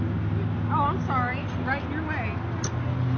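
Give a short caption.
A car engine running close by.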